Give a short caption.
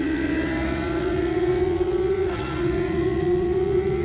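BMW motorcycle engine running hard at high revs on a race track.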